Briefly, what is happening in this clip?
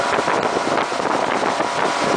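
Wind buffeting the microphone on a speeding motorboat, in irregular gusts over the rushing of the churned-up wake water, with the boat's engine running steadily underneath.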